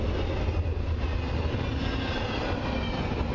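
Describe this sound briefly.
Double-stack intermodal freight train's container well cars rolling past, steel wheels running steadily on the rails. Faint high-pitched squeals come and go throughout.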